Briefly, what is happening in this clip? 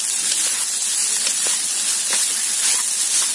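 Chicken, vegetables and cooked white rice frying in a hot wok, a steady sizzle while the rice is turned over with a wooden spatula, with scattered light taps and scrapes of the spatula against the pan. The sizzle grows a little louder over time.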